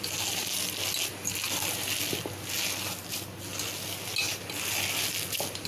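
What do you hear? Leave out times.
A hand squeezing and kneading coarse ground-dal vada batter in a stainless steel bowl: a run of irregular squishing strokes, with a few sharper clicks.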